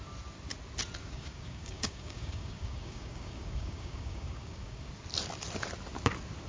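Hands rustling and crackling through dry leaf litter, roots and loose fibres at the base of a potted tree, with a few sharp clicks and a short, louder rustle about five and a half seconds in. A steady low rumble sits underneath.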